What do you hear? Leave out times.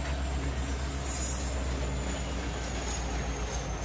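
Long freight train of coal cars rolling past, with the rumble and clatter of wheels over the rail joints and a thin, high wheel squeal that drifts slightly lower in pitch.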